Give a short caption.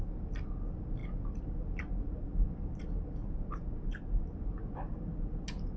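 Bubble gum chewed close to a clip-on microphone: irregular wet smacks and clicks of the mouth, over a steady low rumble of the moving vehicle.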